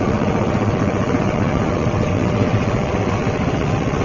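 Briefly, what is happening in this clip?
Richpeace CNC large-format sewing machine running and stitching a quilted diamond pattern into a sofa upholstery panel.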